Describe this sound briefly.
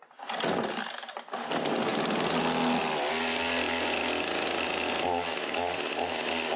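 Clicks and knocks of the Stanley chainsaw being handled.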